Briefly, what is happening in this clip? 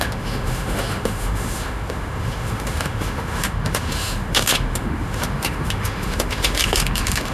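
Hands opening a diecast model car's packaging.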